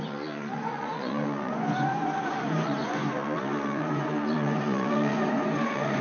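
Robomow robotic lawnmower running on grass: a steady electric motor hum, joined about a second in by a higher whine that wavers up and down in pitch.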